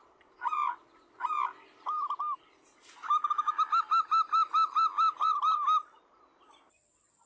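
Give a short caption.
Zebra dove (perkutut) giving its rattling 'kerot' call.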